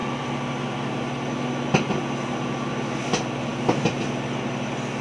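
Sharp microwave oven running with a steady hum while popcorn kernels in a paper bag pop inside it: about five sharp pops, sparse and spread out, starting about two seconds in.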